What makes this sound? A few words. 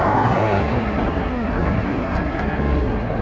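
car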